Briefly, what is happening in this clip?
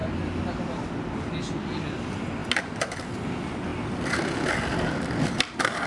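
Skateboard on a concrete and tile ledge: a steady rolling rumble of the wheels.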